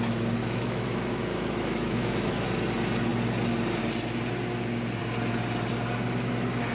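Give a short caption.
Toro riding lawn tractor's engine running at a steady speed while mowing grass, with its pitch shifting slightly now and then.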